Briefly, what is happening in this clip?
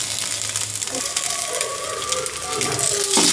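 Egg frying in oil in a pan, sizzling and crackling steadily.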